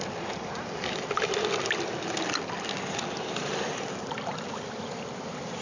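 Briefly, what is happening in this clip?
Shallow water sloshing and lapping around a steel toy bulldozer being pushed through it.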